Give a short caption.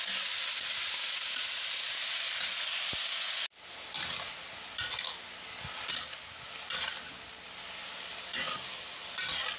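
Shredded young papaya sizzling in oil in a wok while being stir-fried, with a spatula clacking and scraping against the pan.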